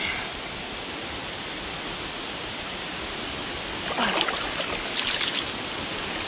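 Water sloshing and splashing as mud is scooped from a shallow creek bed by hand and with a shovel, in two short bouts about three and a half and five seconds in. Under it a steady rush of water.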